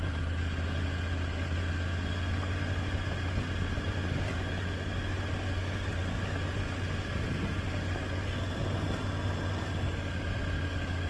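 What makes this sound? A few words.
motorcycle engine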